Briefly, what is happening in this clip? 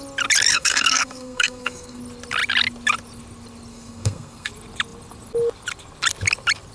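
Fast-forwarded handling noise of a Rotring 800+ mechanical pencil's stylus tip being swapped and its paper leaflet handled: a quick, irregular run of small clicks and paper rustles.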